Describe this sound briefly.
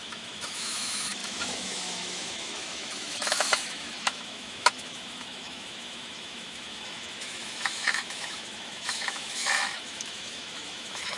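Cordless drill driven in short bursts, with clicks and knocks of work on a cast-iron stand and its wooden top.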